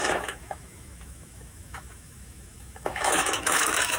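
Mostly near silence, then about three seconds in, a soft papery rustle of a hardback picture book's pages being handled and turned.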